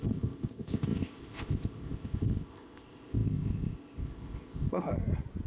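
Handling noise from a handheld camera being swung around inside a fabric hunting blind: irregular low bumps and rustles of cloth against the microphone, in two spells with a short lull between.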